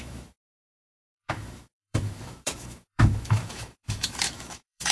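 Trading cards and packs handled on a tabletop: a run of soft knocks, taps and clicks, the loudest about three seconds in. Each burst cuts off abruptly to silence between handlings.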